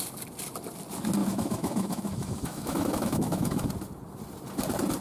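Fantail pigeons cooing in three bouts, mixed with the flutter of wings flapping as the birds bathe in a tub of water.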